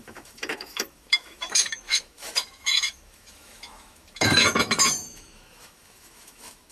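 Metal clicks and clinks as a brass workpiece is worked loose from a steel collet chuck and slid out. About four and a half seconds in comes a louder, short clatter of metal on metal that rings on briefly.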